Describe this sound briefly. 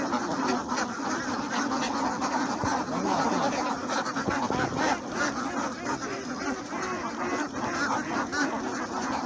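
A large flock of domestic ducks quacking together, a dense, continuous chorus of many overlapping calls.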